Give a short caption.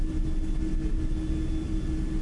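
Steady jet airliner cabin noise while taxiing.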